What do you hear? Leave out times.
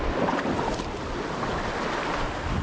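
Sea waves washing over rocks at the foot of a cliff, with wind buffeting the microphone in a low rumble.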